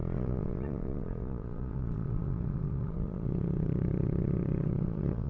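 Yamaha motor scooter's engine running steadily at low road speed while being ridden, with a low rumble of wind on the microphone. The engine note grows stronger about two seconds in and eases off near the end.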